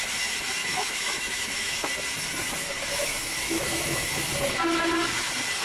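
Sawmill band saw machinery running with a steady hiss and a constant high whine, with light knocks of wood being handled. A brief pitched sound rises about five seconds in and is the loudest moment.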